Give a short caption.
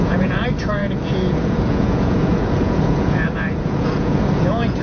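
Steady road and engine noise inside a semi-truck's cab at highway speed.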